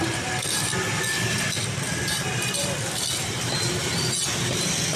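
Knife blade scraping the scales off a large carp on a wooden chopping block: a run of short rasping scrapes, about one every half second, over a steady low background hum.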